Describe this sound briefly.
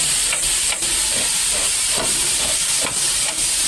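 High-pressure water jet from a pressure washer lance spraying against a steel tanker trailer: a loud, steady hiss.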